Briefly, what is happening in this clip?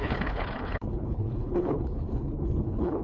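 Car cabin noise heard through a dashcam: road and engine noise on a wet road.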